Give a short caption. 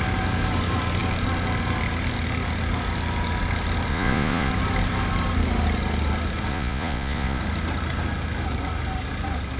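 Can-Am Outlander ATV engine running under way on a dirt trail, heard from the rider's seat along with the Honda Recon ATV ahead.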